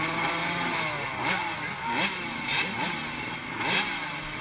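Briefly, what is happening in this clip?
A gate full of 85cc two-stroke motocross bikes.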